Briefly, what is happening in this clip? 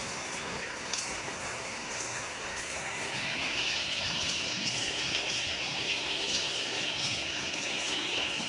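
Rain falling on a street and parked cars as a steady hiss with scattered sharp drop hits.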